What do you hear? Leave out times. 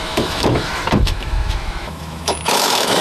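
Metal tools and sockets clattering in a tool-cart drawer.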